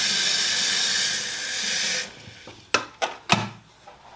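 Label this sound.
water tap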